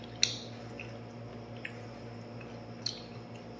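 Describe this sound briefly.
Someone eating quietly: soft chewing and mouth sounds.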